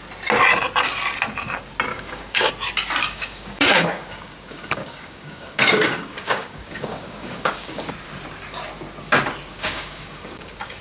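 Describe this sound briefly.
Metal spoon clinking and scraping against a large aluminium cooking pot and dishes, as stuffed peppers are lifted out of the pot. It is an irregular run of sharp clicks and short scrapes.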